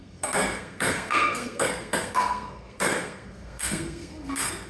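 Table tennis ball struck by bats and bouncing on the table in a rally: about eight sharp clicks at uneven intervals of roughly half a second, a few of them followed by a brief ring.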